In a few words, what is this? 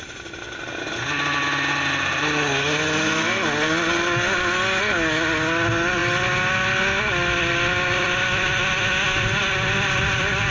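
motorcycle engine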